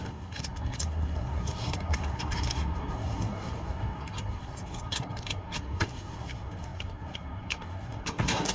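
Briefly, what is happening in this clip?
Metal hand tools clinking, tapping and scraping against the bill hook's metal collar and a steel workbench as the head is fitted back on.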